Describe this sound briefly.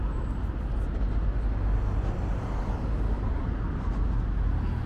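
Road traffic: cars passing on a multi-lane city highway, a steady traffic noise.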